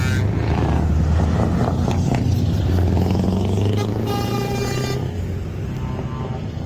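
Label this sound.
truck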